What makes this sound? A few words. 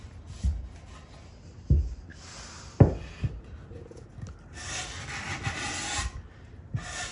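sanding block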